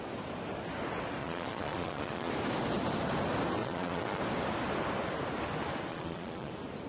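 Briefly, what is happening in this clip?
Ocean waves washing.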